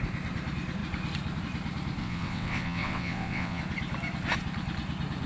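Steady low rumble of an engine running without change, with a faint click or two.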